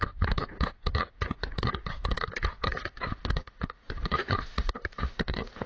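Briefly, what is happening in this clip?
Close handling noise.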